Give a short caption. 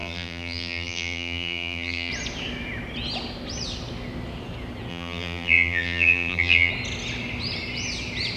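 Red-whiskered bulbul singing.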